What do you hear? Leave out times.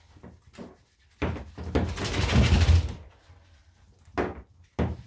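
Water splashing in a bathtub as a soaked dog's coat is squeezed and rubbed by hand.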